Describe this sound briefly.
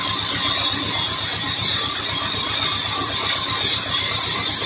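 Band saw mill running, its blade giving a steady high-pitched squeal over the low, even running of the stationary diesel engine that drives it.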